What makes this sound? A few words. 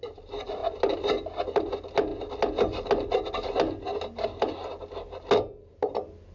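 metal scraping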